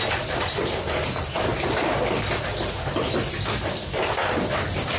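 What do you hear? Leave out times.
Rain easing off on a corrugated zinc roof: scattered, uneven drips and taps on the metal over a faint hiss, with a thin steady high tone underneath.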